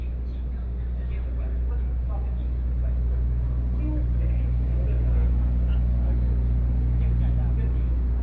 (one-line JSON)
{"title": "中正區幸福里, Taipei City - Sit still", "date": "2014-03-29 13:25:00", "description": "Student activism, Walking through the site in protest, People and students occupied the Legislative Yuan", "latitude": "25.04", "longitude": "121.52", "altitude": "9", "timezone": "Asia/Taipei"}